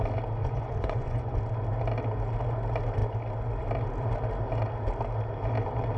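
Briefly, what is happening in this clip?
Bicycle rolling along a paved path, heard through a handlebar-mounted GoPro Hero 4 as a steady low rumble with scattered small clicks and rattles.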